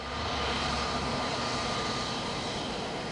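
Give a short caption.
Jet engines of a taxiing Airbus A320neo running steadily at low power, with a high whine over the rumble.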